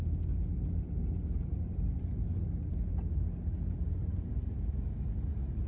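Jeep Wrangler running as it drives slowly over a snow-covered road, heard inside the cab as a steady low rumble of engine and tyres.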